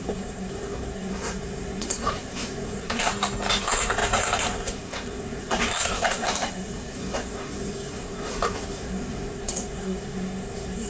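Computer keyboard being typed on in two short bursts, with a few scattered key clicks before and after, over a steady low electrical hum.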